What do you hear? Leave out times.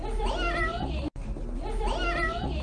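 A toddler saying "meow" in a cat-like voice, the same short clip looped over and over.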